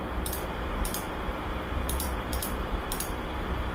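Computer mouse clicks: about six short, sharp clicks at an irregular pace, some in quick pairs, as points are placed one by one to outline an area on screen. A low steady hum runs underneath.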